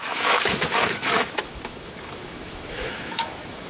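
An AR-15-pattern rifle (FN15 in 300 Blackout) being handled: a quick run of metallic clicks and rattles from its action and magazine in the first second and a half, then one sharp click about three and a half seconds in.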